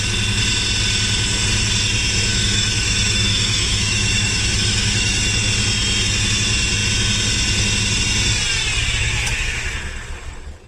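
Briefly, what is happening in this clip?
Wood lathe motor running steadily while a pen blank spins.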